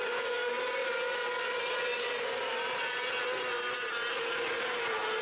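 Several 600cc micro sprint cars' motorcycle engines running hard around a dirt oval: a steady, high-pitched drone from more than one engine, its pitch wavering slightly as they go through the turns.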